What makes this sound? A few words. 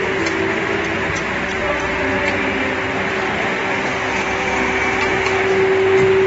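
knife on stencil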